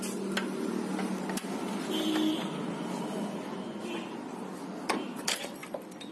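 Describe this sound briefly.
Scattered metal clinks and knocks from a scooter's front hub and brake plate being handled on the stub axle, a few of them ringing briefly.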